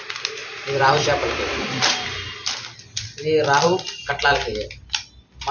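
Plastic bags of powdered fishing bait mix being handled: crinkling and rustling, densest in the first half, with scattered sharp crackles of the plastic.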